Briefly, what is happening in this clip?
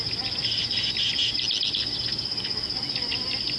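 Wild birds chirping and calling in repeated bursts of short, quick notes over a steady high-pitched insect drone.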